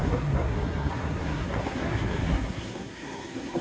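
Wind rumbling on the microphone outdoors, a low, even rumble that eases off after about three seconds.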